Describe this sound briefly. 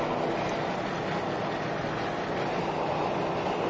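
A car driving, with steady road and engine noise.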